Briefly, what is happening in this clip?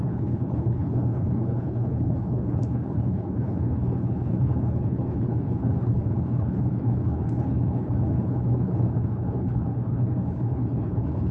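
Steady drone of a Dash 8 turboprop's engines and propellers heard inside the passenger cabin: a constant low hum with a steady higher tone over it and a rush of noise.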